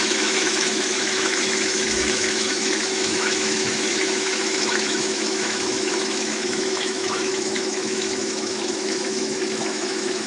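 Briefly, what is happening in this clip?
Sliced onions sizzling in hot cooking oil in an aluminium pot, the sizzle slowly easing off as they fry, over a steady low hum.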